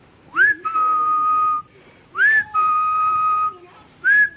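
A person whistling at a beagle puppy: three whistles, each a quick upward swoop followed by a steady held note about a second long, repeated at an even pace.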